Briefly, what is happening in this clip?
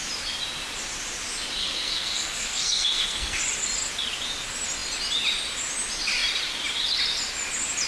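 Small birds chirping and twittering in quick flurries of short high calls, over a steady faint hiss.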